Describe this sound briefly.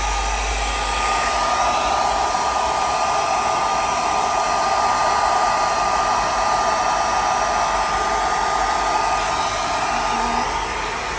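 Small handheld hair dryer running steadily, blowing air over a baby monkey's fur: a constant rush of air with a thin steady whine.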